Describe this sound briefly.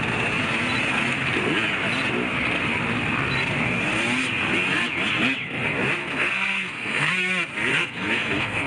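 A crowded pack of off-road dirt bike engines idling and revving all at once, many throttles blipping over one another as the riders work through a muddy, congested section.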